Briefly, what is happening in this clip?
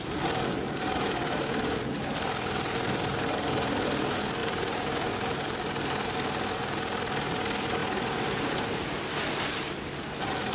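Industrial long-arm zigzag sewing machine running steadily as it stitches white sail fabric.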